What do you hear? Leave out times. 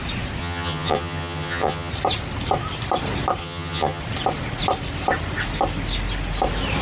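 Cleaver slicing through a shallot onto a wooden cutting board.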